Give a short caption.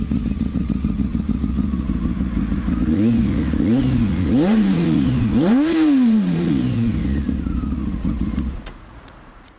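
2002 Honda Hornet 600's inline-four engine, breathing through a Danmoto GP Carbon aftermarket exhaust, idling and being blipped.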